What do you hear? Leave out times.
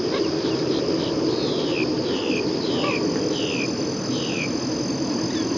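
Outdoor nature ambience.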